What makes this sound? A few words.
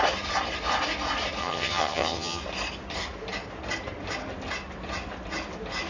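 spatula scraping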